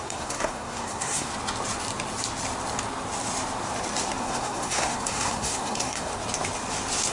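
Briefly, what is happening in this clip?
Paper rustling and crinkling in irregular crackles and sharp clicks as a large manila mailing envelope is handled and opened and a painted card is pulled out of it.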